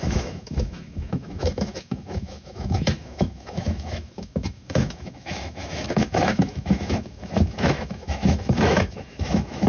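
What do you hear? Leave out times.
Hands opening and handling a large cardboard shipping box: irregular knocks, scrapes and rustles on the cardboard.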